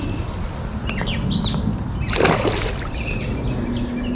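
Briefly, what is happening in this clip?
Birds chirping over a steady outdoor background.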